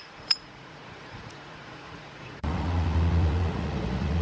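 Two light metallic clinks near the start. About two and a half seconds in, a loud, steady, low mechanical rumble starts abruptly.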